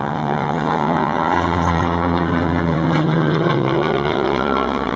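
Messerschmitt Bf 109's piston engine running at power as the fighter dives and pulls out overhead. Its pitch sinks a little in the middle as it passes.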